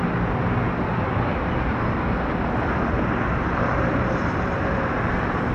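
Steady noise of distant jet aircraft engines across an airfield, even and unbroken throughout.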